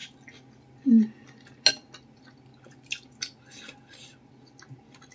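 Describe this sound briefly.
Close-up chewing of meatball and noodles in soup, with many small wet mouth clicks.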